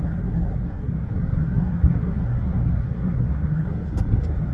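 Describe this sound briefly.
A steady low rumble of background noise, with a few faint clicks.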